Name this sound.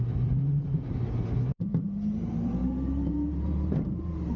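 garbage truck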